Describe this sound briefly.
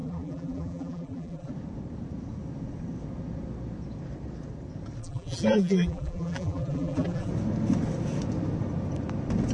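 Inside a car's cabin, the engine and tyres run with a steady low hum as the car drives slowly along a city street.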